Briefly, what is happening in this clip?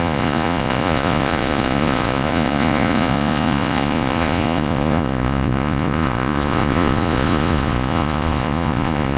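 Road traffic on a highway: cars and a heavy truck passing.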